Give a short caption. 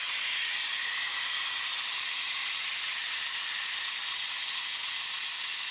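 A 1950s Arnold A643 tin wind-up motorcycle.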